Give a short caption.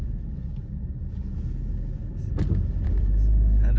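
Car driving, heard from inside the cabin: a steady low rumble of engine and road noise.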